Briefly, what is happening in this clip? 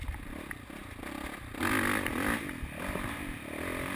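Dirt bike engine revving up and falling back again and again as the rider accelerates and shifts around a motocross track, picked up by a helmet-mounted camera. Scattered knocks from the bike over bumps run through it.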